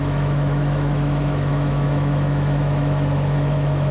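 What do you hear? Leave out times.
Boat's outboard engine running steadily at trolling speed of about 8 to 10 knots, a constant hum over the rush of the wake and hull through the water.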